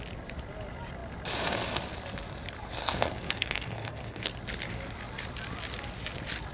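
Small wood campfire crackling, with scattered sharp pops. Twice, about one and a half and two and a half seconds in, there is a burst of paper or wrapper crinkling as hands handle it close to the fire.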